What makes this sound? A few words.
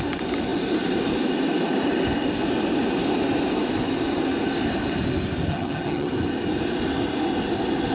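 camp stove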